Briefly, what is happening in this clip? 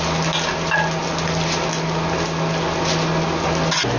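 Cubes of beef fat sizzling as they render in a cast iron pot, stirred with a wooden spatula that clicks and scrapes against the pan, over a low steady hum.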